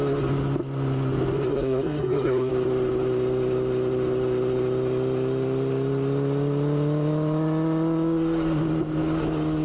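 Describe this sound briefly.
BMW S1000XR's inline-four engine running under way. Its pitch climbs slowly and drops back several times, as with changes of throttle or gear.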